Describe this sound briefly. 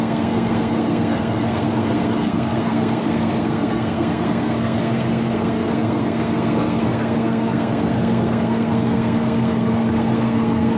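Large aquarium's pump and filtration running: a steady electric hum under a continuous rush of pouring, trickling water.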